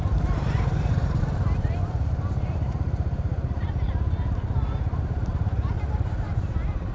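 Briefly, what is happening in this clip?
Steady low rumble of a motorbike being ridden slowly, engine and road noise at an even level, with faint voices of people along the street.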